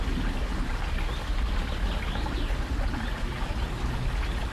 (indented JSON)
{
  "title": "Buchet, Deutschland - Der Alfbach plätschert / The Alfbach ripples",
  "date": "2014-07-07 11:00:00",
  "description": "Unterhalb des Weges plätschert der Alfbach.\nBelow the path the Alfbach ripples.",
  "latitude": "50.25",
  "longitude": "6.32",
  "altitude": "491",
  "timezone": "Europe/Berlin"
}